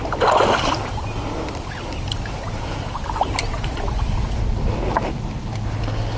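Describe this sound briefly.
Hooked smallmouth bass splashing in shallow water as it is played in to the bank.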